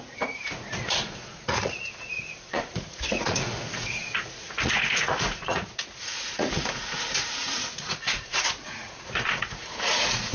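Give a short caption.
Irregular knocks, scrapes and rustles of someone handling a fiberglass fish rod and feeding it down through a drilled hole in the attic floor into a wall's stud bay.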